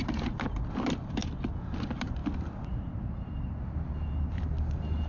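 A clear plastic tackle box being handled, its lid and latches clicking and clacking in a quick run of sharp knocks over the first couple of seconds.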